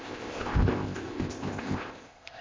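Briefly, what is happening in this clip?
Soaking-wet truck floor carpet being dragged and rolled up off the metal floor pan: scraping and rustling in long swells, with knocks as boots shift on the floor.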